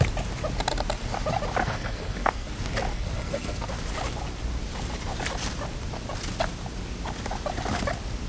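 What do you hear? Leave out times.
Guinea pigs making short runs of soft, rapid buzzy calls over and over, with scratchy rustling of wood-shaving bedding as they move about.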